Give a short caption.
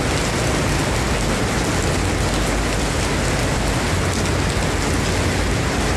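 Heavy tropical rain falling steadily on paving and other hard surfaces, an even hiss with a low rumble underneath that swells now and then.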